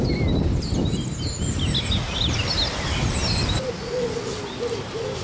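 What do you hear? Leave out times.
Low wind rumble on the microphone with small birds chirping high and briefly.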